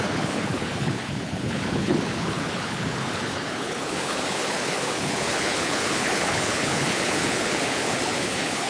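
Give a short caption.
Ocean surf rushing steadily on a beach, with wind buffeting the microphone.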